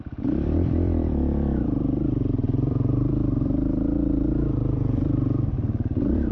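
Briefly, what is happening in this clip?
Dirt bike engine running under the rider's throttle, its revs rising and falling again and again as it rides a rough, muddy trail.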